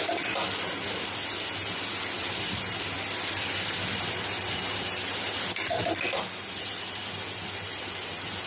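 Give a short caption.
Semi-automatic hair clip assembly machine running.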